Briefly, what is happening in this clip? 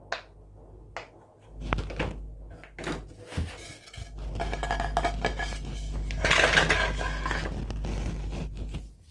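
Plastic toy fruits and vegetables clattering and clicking against each other and the table as they are handled, with knocks from a wooden toy knife and cutting board. The clicks come in irregular clusters, some in quick runs, with short quiet gaps between them.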